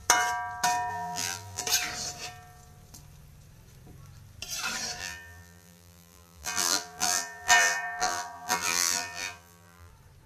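Metal spatula scraping and knocking against an aluminium wok as cooked filling is scooped out. Each knock leaves the wok ringing. The clanks and scrapes come in two bunches, with a single scrape in the lull between them.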